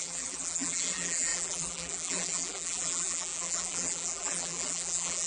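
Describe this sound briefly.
Masala-marinated chicken pieces sizzling in hot oil in a kadai as they are added and fry.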